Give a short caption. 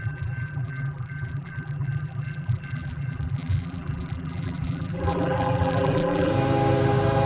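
Canadian National diesel freight locomotive approaching, its low engine rumble growing steadily louder.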